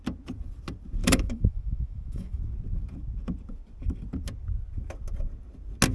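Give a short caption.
Irregular small metallic clicks and knocks from a Scania truck's toolbox-lid latch and its release cable being worked by hand, over a low rumble.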